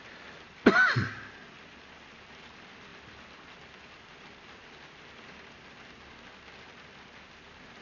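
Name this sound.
background hiss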